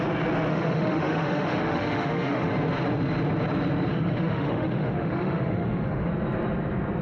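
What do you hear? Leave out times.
USAF C-17 Globemaster III's four turbofan engines passing overhead and flying away: a loud jet rumble with a high whine that slowly falls in pitch.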